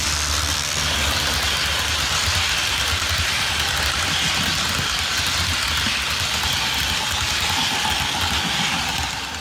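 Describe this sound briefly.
Model trains running on a layout's track: a steady rolling rumble of wheels on rail with the hum of the locomotive motors.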